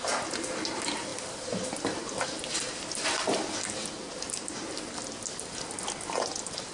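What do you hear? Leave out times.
Wooden spoon stirring thick, wet risotto in a pan: faint, irregular wet squelches and soft scrapes.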